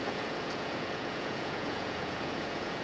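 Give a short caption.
Steady outdoor harbour noise: a constant rushing hiss with a low, even mechanical hum underneath, and no distinct events.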